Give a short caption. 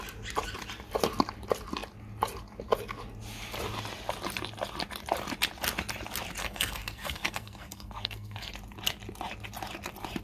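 Dog chewing and gnawing on a raw cow tongue, a steady run of irregular short clicks and bites.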